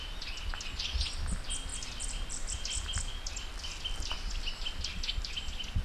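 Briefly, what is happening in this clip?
Many small birds chirping and calling at once, quick overlapping chirps and short whistles, over a steady low rumble.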